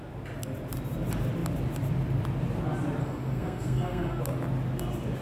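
Scattered light clicks and small knocks of handling while a whiteboard marker is fetched and changed, over a steady low hum.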